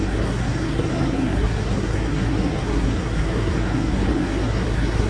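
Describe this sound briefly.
Engine of an AgroTK YM12 mini excavator running steadily at a constant speed while the machine is being operated, a continuous hum with no revving changes.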